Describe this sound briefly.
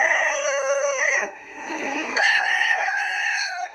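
Chickens calling.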